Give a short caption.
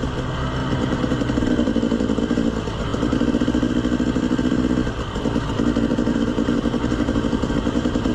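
Dirt bike engine running at low trail speed, its pitch rising and falling as the throttle is rolled on and off.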